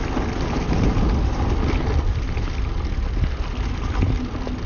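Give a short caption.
Mountain bike rolling along a dirt forest trail: steady tyre and drivetrain noise with occasional clicks and knocks as the bike goes over bumps, under a low rumble of wind.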